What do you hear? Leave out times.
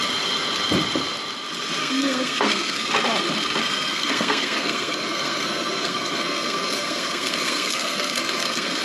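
Small pancakes frying in hot oil in a frying pan on a portable gas camp stove: a steady sizzle.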